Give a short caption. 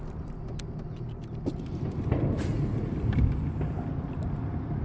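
Steady low rumble of a fishing boat on open water.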